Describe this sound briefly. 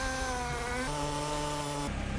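Utility vehicle engine running as it drives across rough pasture.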